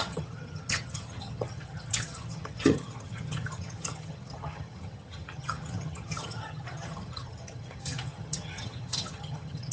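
Close eating sounds of samosas being eaten by hand: wet chewing and lip-smacking, heard as many short clicks at irregular intervals, with the fried pastry being torn apart.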